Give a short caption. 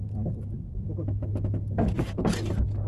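Men's voices talking now and then over a steady low hum, with scattered small clicks and knocks.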